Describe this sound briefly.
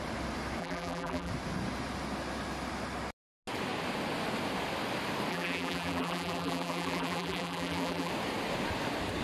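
A river in flood after heavy rain, its churning brown water rushing steadily.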